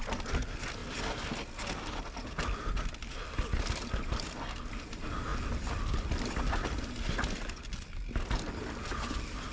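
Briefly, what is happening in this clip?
Mountain bike riding fast down a forest dirt trail: tyres running over dirt and roots, with frequent knocks and rattles from the bike over bumps and a constant low rumble.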